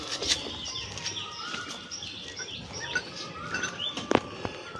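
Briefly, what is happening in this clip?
Birds chirping and twittering in the background: many short, high chirps and brief whistled notes, with a few sharp clicks among them.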